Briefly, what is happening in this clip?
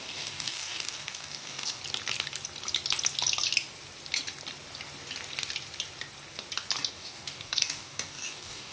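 Spinach and cheese balls deep-frying in hot oil in a kadhai.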